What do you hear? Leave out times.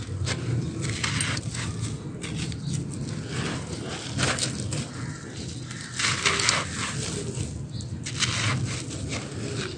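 Clumps of dry gray gravelly sand crunching as bare hands squeeze and crumble them, with grit trickling back onto the pile. The crunching comes in irregular bouts.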